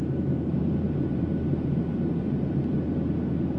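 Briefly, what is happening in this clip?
Steady in-flight cabin noise of a Boeing 737-700, heard inside the cabin beside the wing: the deep drone of its CFM56 turbofan engines and rushing airflow, with a few faint, steady whining tones above it.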